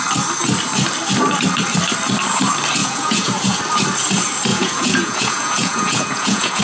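A wooden stick pounding unhulled rice inside a glass sake bottle to hull it by hand: quick, repeated knocks of roughly four or five a second.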